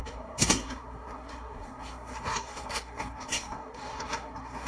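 Table knife and fork cutting lobster tail meat, scraping and clicking against a plate in irregular strokes, with a sharper clack about half a second in. A faint steady hum runs underneath.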